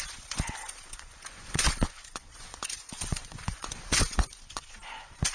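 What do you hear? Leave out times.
Fiskars brush axe chopping through willow stems.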